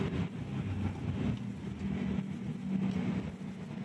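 A motor vehicle engine running steadily close by, with a single sharp click near the end.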